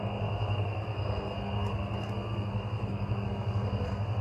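Night insects, crickets, trilling steadily, over a low steady hum.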